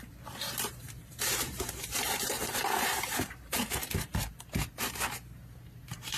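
Rustling and crinkling as paper and plastic packaging are handled, with a few sharp knocks about halfway through.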